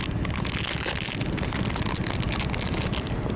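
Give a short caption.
Plastic lollipop wrapper crinkling as it is handled and torn open, in two bouts.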